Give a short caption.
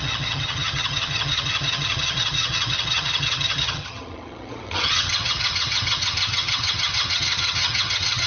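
Helix 150 go-kart's engine being cranked by its starter in a steady rhythmic churn.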